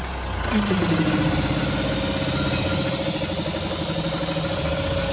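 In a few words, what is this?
tractor engine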